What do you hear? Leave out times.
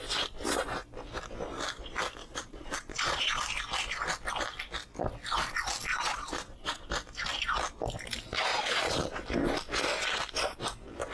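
Ice being bitten and chewed, close to the microphone: dense cracking and crunching.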